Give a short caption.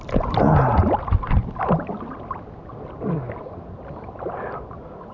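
Seawater sloshing and gurgling around a GoPro held at the surface by a swimmer.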